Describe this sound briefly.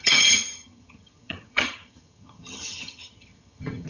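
A metal spoon clinking and scraping against ceramic dishes.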